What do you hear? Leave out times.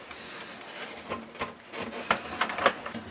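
Scattered light clicks, soft knocks and rubbing of a Commodore 64's plastic breadbin case being pressed shut and handled.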